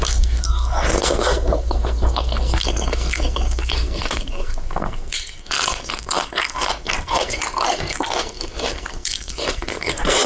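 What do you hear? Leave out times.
Close-miked eating sounds of a mouthful of chickpea curry and rice taken by hand: chewing and crunching with many small wet mouth clicks.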